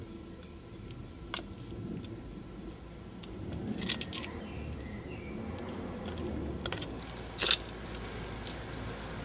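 High-heeled mules clicking and scuffing on a gritty road surface, a few separate clicks and a short scraping cluster, over a low rumble of a car that grows louder in the second half.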